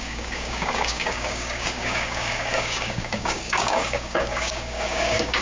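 Light taps and knocks from a toddler's plastic push-walker toy rolling and bumping across a hard kitchen floor, with a short cluster of louder knocks about four seconds in, over a faint low hum.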